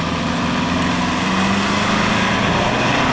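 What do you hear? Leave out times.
Nissan Patrol 4x4 engine labouring through a flooded, muddy track, its revs rising and falling.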